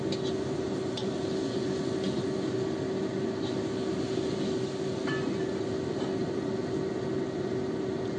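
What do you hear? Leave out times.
Spice paste sizzling in a non-stick wok while a metal spatula stirs and scrapes it.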